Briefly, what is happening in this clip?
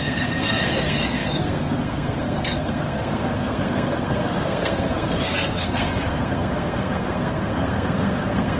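Alishan Forest Railway diesel train passing close by on a curve of its narrow-gauge track. The diesel locomotive's engine runs under the rumble of the cars. The wheels squeal against the curved rails in thin high tones that come and go.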